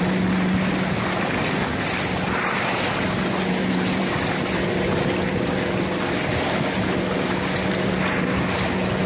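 Wind buffeting the microphone over choppy sea water, with a steady low hum underneath. Two brief louder rushes come about three seconds in and near the end.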